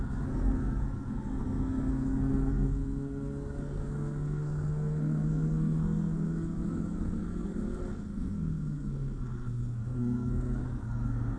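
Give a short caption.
BMW E36 318is four-cylinder engine heard from inside the cabin while driven hard on a circuit.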